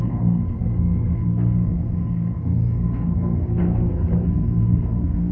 Parallel sonic worlds: Millennium Bridge deep drone, Thames Embankment, London, UK - Millennium Bridge wires singing in the wind
The sound of winds in the wires of the bridge picked up by a contact mic. The percussive sounds are the resonance of footsteps and rolling cases.